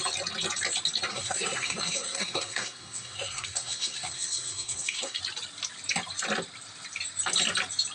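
Water running from a kitchen tap into a sink, with scattered light knocks and clinks of things being handled.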